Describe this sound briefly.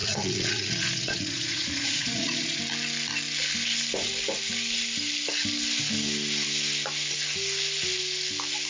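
Oil and food sizzling hard in a hot wok during a stir-fry of beef, onion and garlic scapes. A metal wok spatula scrapes and clacks against the pan now and then.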